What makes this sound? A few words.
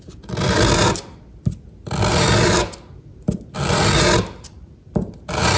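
sandpaper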